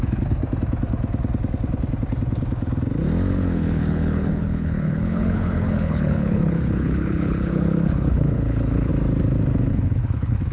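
A motocross dirt bike engine, heard from the rider's own bike, running at a fast, pulsing idle. About three seconds in the engine revs up and holds a steadier, higher note for several seconds as the bike rolls slowly. Near the end it settles back to idle.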